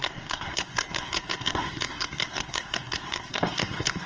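Paintball marker firing a steady rapid string of shots, about five or six a second, over a steady low rumble.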